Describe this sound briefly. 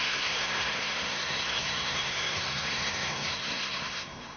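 Band saw running and cutting through a plywood floor panel.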